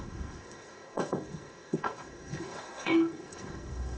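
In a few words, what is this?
metal parts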